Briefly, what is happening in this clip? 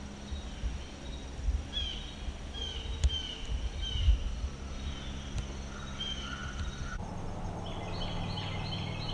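Woodland ambience: wind buffeting the microphone, scattered bird calls and a steady high insect drone.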